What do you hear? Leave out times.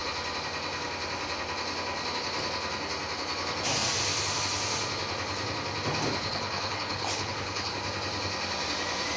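Thermocol plate thermoforming machine running with a steady mechanical hum.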